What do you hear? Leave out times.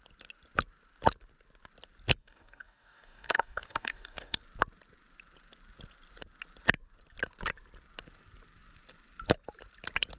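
Sea water sloshing and lapping against a camera held at the surface during a swim, with many irregular sharp slaps and clicks of water on the camera.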